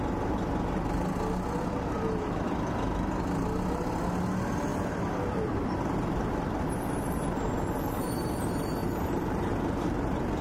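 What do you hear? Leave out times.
Transit bus heard from on board, its Detroit Diesel Series 50 four-cylinder diesel and Allison transmission running steadily under way, with a whine that rises and falls a few times.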